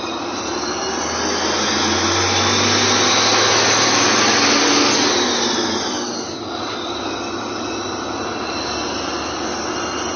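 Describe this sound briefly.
Engine and road noise of a moving bus, heard from inside.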